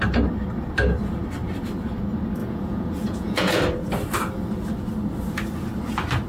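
Microwave oven door being unlatched, opened and shut, making a few sharp clicks and knocks; the loudest knock comes about three and a half seconds in. A dish is taken out of the oven.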